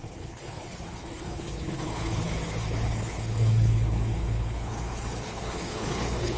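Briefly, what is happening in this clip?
Northern class 195 diesel multiple unit passing close along the platform, its underfloor diesel engines running with a low, steady note.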